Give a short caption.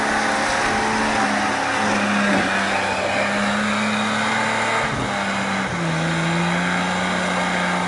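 Nissan GQ Patrol engine held at high revs under load, the pitch wavering as it struggles for traction up deep mud ruts on 37-inch tyres.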